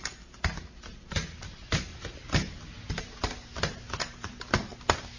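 Sharp, irregular taps and clicks on a hard tile floor, about one or two a second, as small parrots hop and scuffle about.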